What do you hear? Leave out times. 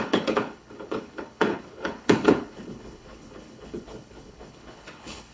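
Screwdriver driving the mounting screws of a new light switch into its wall box.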